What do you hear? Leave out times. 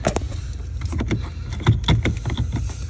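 Scattered clicks and knocks of a programming cable's connector being fitted into the car's OBD diagnostic port under the dashboard, over a steady low rumble.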